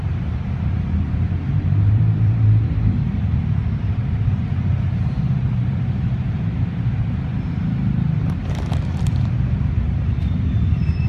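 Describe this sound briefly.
Steady low rumble of road traffic, vehicle engines running on a nearby street.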